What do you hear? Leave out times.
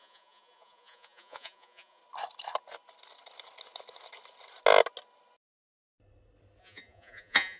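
Sugar and ingredients being poured into a stainless steel stockpot, with scattered clinks and taps of a measuring cup against the pot.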